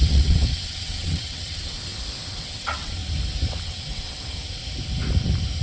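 Freight train of covered hopper cars rolling slowly past: a low rumble of wheels on rail under a steady high hiss, with a brief squeal about two and a half seconds in and a few light knocks.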